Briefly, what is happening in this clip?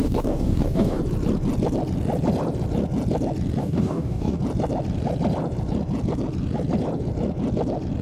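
Wind buffeting a phone's microphone.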